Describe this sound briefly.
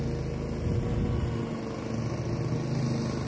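Lawn mower engine running steadily while cutting grass, its pitch wavering slightly with the load.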